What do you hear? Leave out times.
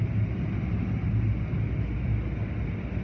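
Automatic tunnel car wash running: water spraying and cloth brushes and curtains churning over a car, over a steady low machinery hum.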